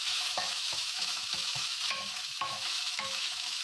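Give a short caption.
Rice and diced carrot frying and sizzling in a nonstick pan while a wooden spatula stirs and scrapes, with many small taps and scrapes against the pan.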